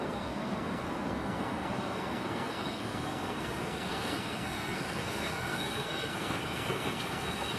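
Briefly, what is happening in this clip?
A steam locomotive and its passenger coaches run past close by in a steady rumble.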